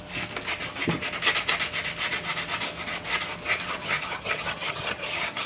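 Sandpaper rubbed by hand in quick, even back-and-forth strokes along the edge of a homemade cylinder head for a water-cooled Briggs & Stratton engine, shaping the edge.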